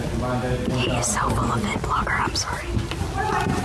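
Hushed, whispered speech, with no other clear sound.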